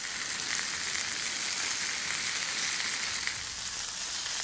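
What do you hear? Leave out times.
Hake steaks sizzling in hot oil in a grill pan.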